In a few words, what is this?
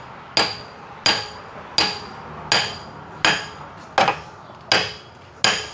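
hammer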